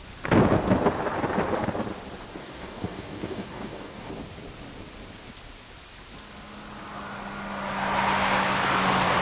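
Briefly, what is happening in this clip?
Steady heavy rain.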